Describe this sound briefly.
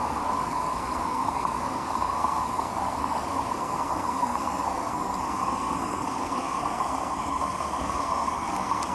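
High pond water pouring steadily over the rim and down into a round drain pipe, a constant rushing splash of falling water.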